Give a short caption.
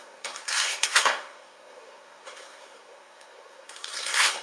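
Wrapping paper rustling and tearing as a present is unwrapped, in several short bursts.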